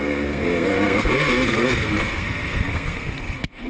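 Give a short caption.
KTM 250 SX two-stroke dirt bike engine revving up and down through the gears, heard from a helmet camera.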